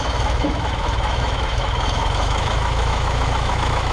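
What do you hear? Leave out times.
A 1938 J-3 Cub's engine idling steadily at one pitch as the plane taxis.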